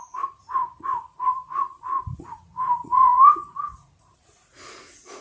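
A person whistling a quick run of short notes, about three a second, all near one pitch, ending in a slide upward. A soft low thump comes about halfway through.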